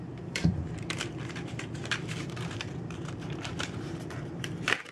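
A knife cutting a tab on plastic and cardboard product packaging, with irregular clicks, scrapes and crinkles as the packaging is handled, over a steady low hum that stops near the end.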